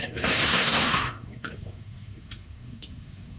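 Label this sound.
rustling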